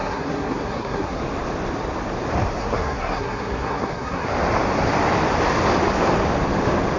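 Sea surf breaking and washing over rocks, with wind buffeting the microphone. A wave swells louder about halfway through and washes through for a couple of seconds.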